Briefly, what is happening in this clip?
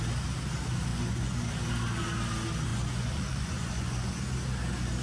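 Steady low hum of an engine running at idle, holding an even pitch, under a light hiss.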